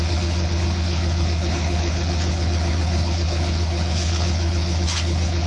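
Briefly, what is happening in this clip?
1994 Ford F-150 engine idling steadily after a cold start in freezing weather, heard close at the tailpipe.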